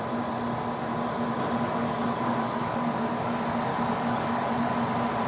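Steady machinery and fan noise in an industrial equipment room, with a constant low electrical hum and a fainter steady whine above it.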